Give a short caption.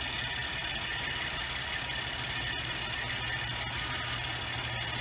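A mobile crane's engine running steadily at idle: a constant low hum with a faint steady high tone above it.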